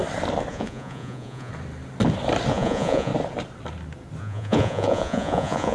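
Skateboard wheels rolling on a wooden ramp, with two sharp knocks of the board striking the wood, about two and a half seconds apart.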